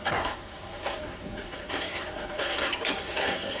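Cardboard takeaway boxes being handled: a single knock about a third of a second in, then soft, irregular rustling and scraping of cardboard that gets busier toward the end as a small box is opened.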